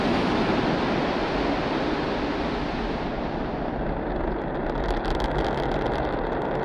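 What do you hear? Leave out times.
Starship prototype's Raptor rocket engines firing for the flip and landing burn.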